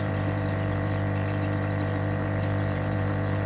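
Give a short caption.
Aquarium pump or filter running: a steady hum of several constant tones under the sound of moving water.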